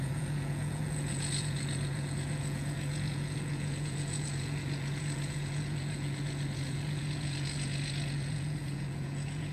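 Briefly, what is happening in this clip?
Rice combine harvester's engine running steadily, a deep hum with a thin, high-pitched whine over it.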